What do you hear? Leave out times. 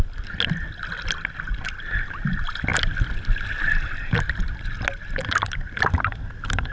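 Lake water sloshing, splashing and gurgling around a camera at the waterline as a fat bike's wheels go through the shallows, with many sharp knocks and ticks and a steady high hum underneath.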